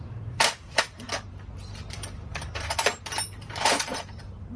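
Sharp metallic clicks and clinks of steel bolts and washers being handled and set into the engine block to clamp the cylinder liners down. A few single clicks come in the first second or so, then two quick clusters around three and four seconds in.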